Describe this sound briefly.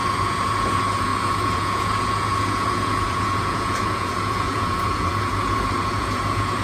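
Reef aquarium equipment running steadily: water pumps and circulating water with a low hum and a constant whining tone.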